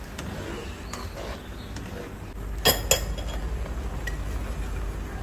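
Spatula stirring shrimp in sauce in a wok, then two sharp clinks with a brief metallic ring about three seconds in, as a utensil knocks against the wok.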